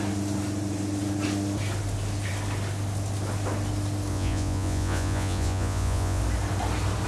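Steady kitchen noise: a hiss like meat sizzling on a grill over a low mechanical hum, with a few faint clicks.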